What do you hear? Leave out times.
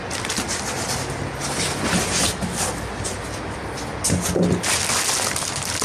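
Unpacking noise.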